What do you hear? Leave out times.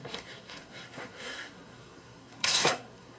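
Knife sawing through a whole-grain bread sandwich on a wooden cutting board: a run of short rasping strokes.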